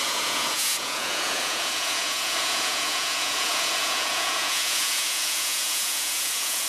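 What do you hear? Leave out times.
Oxy-fuel cutting torch hissing steadily as its cutting jet burns through the thick steel plate of an excavator bucket ear.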